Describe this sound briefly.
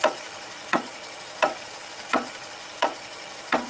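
Clock ticking.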